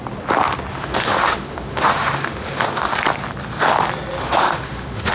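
Footsteps crunching on loose gravel at an even walking pace, about one step every two-thirds of a second.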